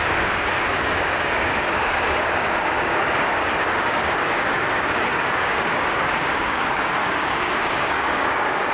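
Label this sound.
jet airliner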